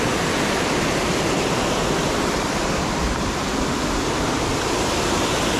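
Large waterfall's top cascade, water rushing over the rock lip and dropping into the gorge: a loud, steady, unbroken rush of falling water.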